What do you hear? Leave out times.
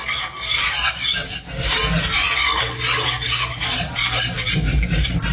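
Wire whisk scraping in quick, repeated strokes against a cast-iron skillet, working flour into melted butter to make a roux.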